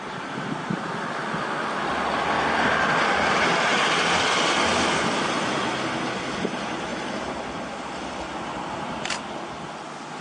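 A vehicle passing by: its noise rises to a peak about three and a half seconds in and slowly fades, with a short sharp tick near the end.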